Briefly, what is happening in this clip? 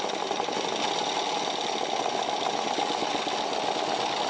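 Sewing machine stitching free-motion embroidery at a steady fast rate, in runs.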